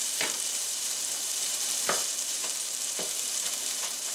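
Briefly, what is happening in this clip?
Sliced mushrooms sizzling in butter in a stainless steel skillet, a steady frying hiss. A few scattered light knocks sound over it.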